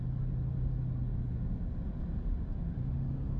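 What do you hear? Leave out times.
Steady engine hum and road noise heard from inside a car's cabin while it drives along at an even pace.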